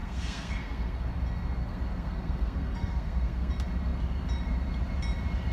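Diesel locomotives approaching on the main line, their engines a steady low rumble that grows slowly louder.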